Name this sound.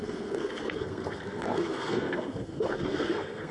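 ocean water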